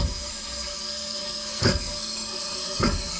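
Cordless drill running steadily while driving a screw into the wooden bed frame, with three sharp knocks about a second or more apart.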